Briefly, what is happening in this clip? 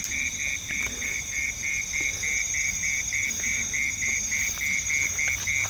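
Night chorus of calling insects, such as crickets.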